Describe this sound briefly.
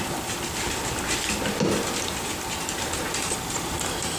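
Miniature schnauzer puppies giving short, high calls that fall in pitch while they wrestle in play.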